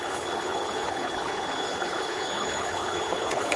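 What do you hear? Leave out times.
Shallow creek water trickling over rocks, with the electric motors and gears of RC crawler trucks whining as they climb the rocks, rising and falling with the throttle.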